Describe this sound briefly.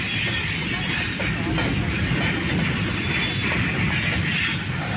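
Container freight train wagons rolling past close by: a steady rumble of steel wheels on the rails, with clacks over the rail joints and high-pitched wheel squeal.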